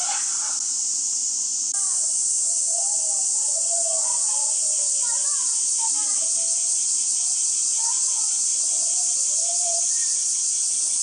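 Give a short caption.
Steady high-pitched drone of insects, with faint distant voices and chirps underneath it.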